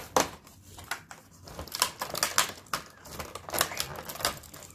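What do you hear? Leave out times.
Cardboard advent calendar being handled.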